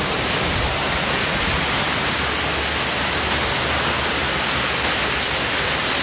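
Steady, even rushing noise of torrential rain and fast-flowing floodwater, with no breaks or separate sounds.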